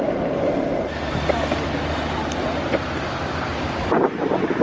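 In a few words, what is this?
skateboard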